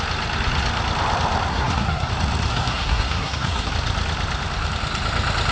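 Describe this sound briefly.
Ford 4000 tractor engine running steadily under load while it pulls a spring-tine cultivator through the soil.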